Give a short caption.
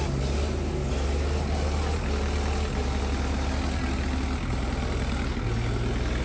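Heavy tractor diesel engine running steadily, its low note shifting a few times.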